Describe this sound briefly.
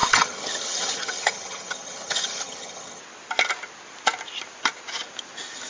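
Metal camping cookware, a gas canister and a portable stove being handled and set out on a table: scattered clinks and clicks with bouts of rustling.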